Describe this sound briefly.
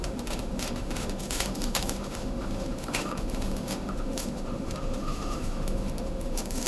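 Crisp ghee roast dosa crackling and rustling under the fingers as it is folded into a cone: scattered small crackles over a faint steady hum.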